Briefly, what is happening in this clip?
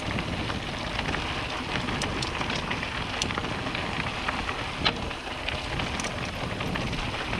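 Mountain bike rolling fast down a dirt trail: wind rumbling on the microphone over the crunch of tyres on dirt and leaves, with scattered clicks and rattles from the bike.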